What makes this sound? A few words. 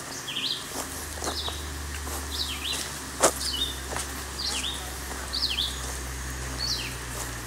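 bird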